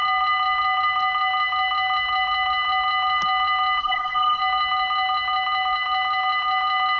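Dutch level-crossing warning bell ringing steadily in rapid, even strokes, the sign that the crossing is active. One faint click about three seconds in.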